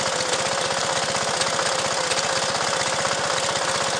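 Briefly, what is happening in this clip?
Ride-on scale railroad speeder's small engine running steadily with a rapid, even chatter as it travels along the track.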